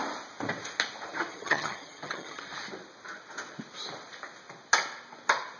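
Footsteps on a hardwood floor: scattered knocks and clicks, the two loudest about five seconds in, half a second apart.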